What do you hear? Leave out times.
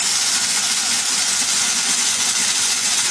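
Merkur construction-set model of a single diesel-engine cylinder running, its metal crank, push rods and rocker-arm valve gear making a steady mechanical clatter at an even speed.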